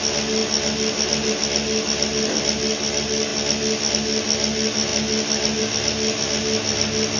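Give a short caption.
Dump truck's diesel engine running steadily, with a low regular throb and a constant high-pitched whine over the drone.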